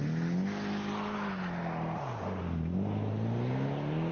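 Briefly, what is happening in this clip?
Nissan S14 drifting.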